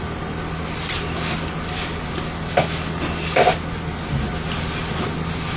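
Purple florist's wire being wound by hand around a broom handle: a few faint, scattered clicks and taps of the wire against the handle, over a low steady hum.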